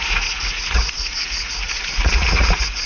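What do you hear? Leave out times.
A mountain bike ridden over a rocky dirt trail: tyres crunching over gravel, and the bike rattling with wind rumbling on the microphone. There are a few heavier knocks over bumps.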